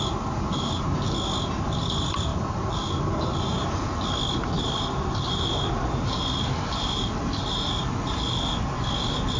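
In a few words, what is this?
insect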